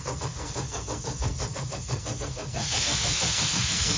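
A steam engine running with a quick, even beat. From nearly three seconds in, a loud steady hiss of escaping steam takes over.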